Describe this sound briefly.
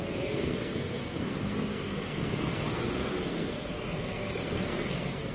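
Motor vehicle engines and road traffic running steadily, with constant road noise.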